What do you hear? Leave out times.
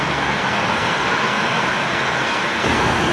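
Jet airliner engines running at idle as a Boeing 737-800 taxis.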